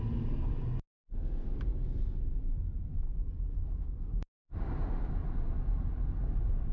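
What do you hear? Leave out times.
Road and engine noise heard inside a moving car's cabin.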